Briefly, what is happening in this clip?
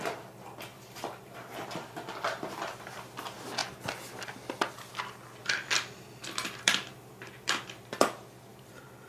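Small screwdriver and screws clicking and tapping against a laptop's plastic bottom case as screws are worked out.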